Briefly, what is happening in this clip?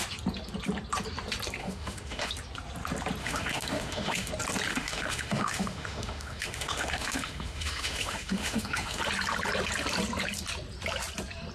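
Water sloshing and splashing in a metal wok as sweet potatoes are rubbed clean by hand, with irregular small splashes and drips as they are turned and lifted out.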